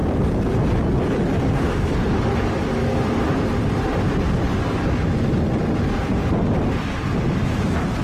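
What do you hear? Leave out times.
Sawmill machinery running, a spinning saw blade and a chip conveyor among it: a loud, steady, dense rushing noise.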